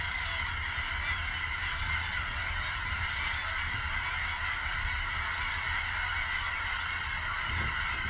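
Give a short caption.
A large flock of sandhill cranes calling together in a dense, continuous chorus: deep rolling calls of adults mixed with the high whistles of the young colts, over a low steady rumble.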